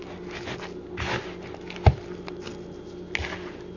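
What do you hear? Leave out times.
A hand squeezing and mixing flour and water into float bake dough in a plastic bowl: irregular soft crunching and squishing, with several sharp knocks.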